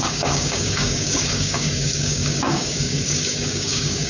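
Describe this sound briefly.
Whole spices and bay leaves frying in a little hot oil in a nonstick kadhai, a faint steady sizzle with a few scattered clicks and pops.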